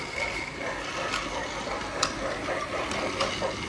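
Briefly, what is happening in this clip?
Small battery-powered gear motor of a motorized toy Percy engine running steadily, with faint clicks from the toy on the track.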